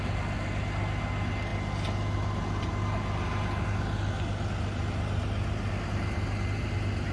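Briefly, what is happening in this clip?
Heavy tow truck's diesel engine idling steadily, a constant low hum that does not change.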